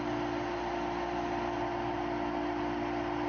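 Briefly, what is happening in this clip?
Simulated CNC lathe sound from a simulator app: a steady machine hum with a fixed tone, the spindle running and the tool cutting.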